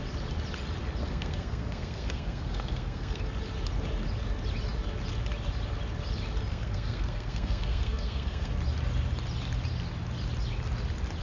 Jakobikirchstraße, Berlin, Germany - Behind the church surrounded by sirens in spattering rain
The rain spatters on thick autumn leaves where I stand and on my coat. Occasionally other leaves fall in ones and twos. There are not so many left on the trees now. A close ambulance or fire truck sounds its siren loudly to the traffic. Road works are clogging up the flow here and it has trouble getting through. The siren echos from the buildings differently as it changes position. The sound seems to encircle me but the complex acoustics and sonic channels of this area make it impossible to know where it really is.
Deutschland, 17 November 2020